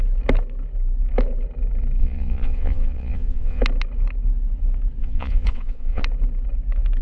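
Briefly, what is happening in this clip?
Steady low wind rumble on the microphone and rolling road noise while riding a bicycle.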